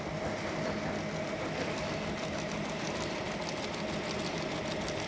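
YC520RY paper-cup printing machine running: a steady mechanical drone of rollers and drive with a constant hum, and a fine, rapid ticking over it in the later part.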